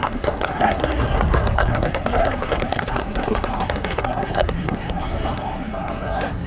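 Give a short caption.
Several people's voices chatting at once, with scattered sharp hand claps and slaps.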